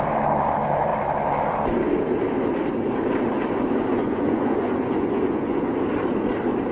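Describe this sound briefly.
Steady drone of a formation of propeller biplanes' engines on an old film soundtrack.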